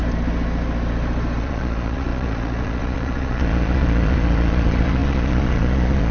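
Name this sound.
car engine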